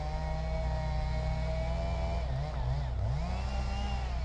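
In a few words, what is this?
excavator engine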